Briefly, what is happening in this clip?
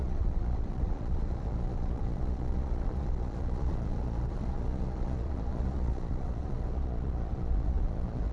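Loud, steady wind noise buffeting a wing-mounted camera's microphone as a tandem hang glider flies at speed, with a faint steady whistle running through it.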